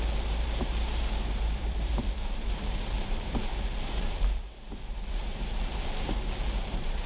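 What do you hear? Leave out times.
Rain pattering on a moving car's windshield and roof over steady road and wind rumble, heard from inside the car.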